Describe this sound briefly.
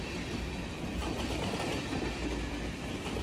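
Freight train of boxcars and tank cars rolling past at close range: a loud, steady rumble with the wheels clacking over the rail joints.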